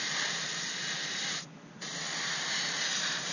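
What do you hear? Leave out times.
Fine-tip airbrush spraying flat red paint, a steady hiss of air and paint.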